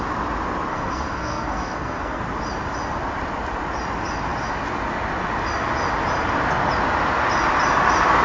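Boeing 737-800 airliner's CFM56 turbofan engines heard from the ground as a steady jet rumble, growing louder over the last few seconds. A small bird chirps high above it in short runs of two to four notes, about once a second.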